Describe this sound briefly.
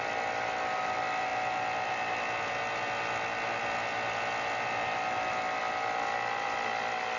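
Servo-driven Flexor 380 2C+ label die-cutting and rewinding machine running up to speed.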